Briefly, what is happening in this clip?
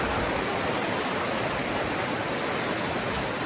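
A river's flowing water rushing steadily and evenly.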